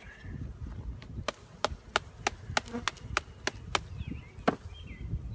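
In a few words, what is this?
wood knock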